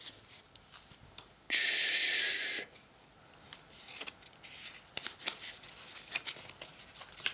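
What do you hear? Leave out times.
Paper and cardboard packaging of an Apple Watch Ultra box being opened by hand.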